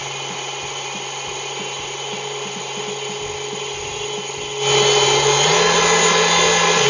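Electric stand mixer running steadily with its whisk attachment, beating whipping cream to churn it into butter. The motor gets noticeably louder about four and a half seconds in.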